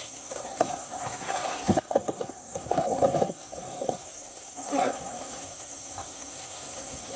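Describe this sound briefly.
Steady high-pitched drone of tropical forest insects, with irregular footsteps through shallow stream water and swishing through grass and undergrowth.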